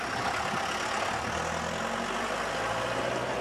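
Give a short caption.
An engine running steadily, its low hum stepping in pitch a few times.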